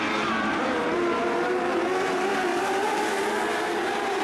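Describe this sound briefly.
A pack of dwarf race cars running together, their small motorcycle engines overlapping at several pitches that rise and fall with the throttle.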